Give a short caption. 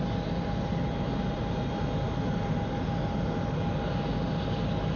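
Steady jet aircraft noise: an even rushing hum with a constant high whine held throughout.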